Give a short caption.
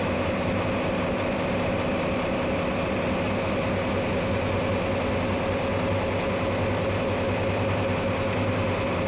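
Steady engine-room noise of a ship's running diesel engine: a constant drone with a steady higher whine over it, unchanging throughout.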